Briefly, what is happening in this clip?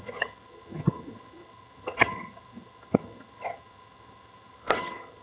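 A husky gnawing a rawhide-style bone.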